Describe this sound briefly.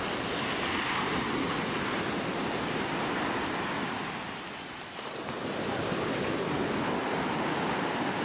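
Sea surf washing onto the beach in a steady rush.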